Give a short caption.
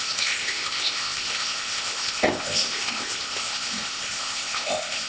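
A small-fish and potato curry sizzling in a metal pot on the stove while a spoon stirs it, clicking against the pot now and then.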